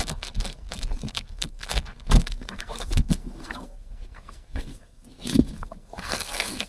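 Footsteps with knocks, scrapes and thumps of a large cardboard-boxed mattress being carried and set down on the driveway. The loudest thump comes about two seconds in.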